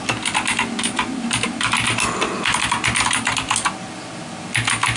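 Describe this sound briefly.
Computer keyboard being typed on: quick runs of keystrokes broken by short pauses.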